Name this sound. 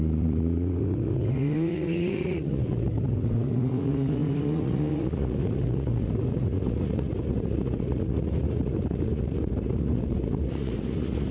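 car engine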